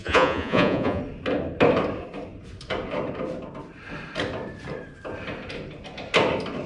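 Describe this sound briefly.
Wrenches clanking and knocking against the steel tube frame of a Bandolero race car as suspension bolts are worked loose.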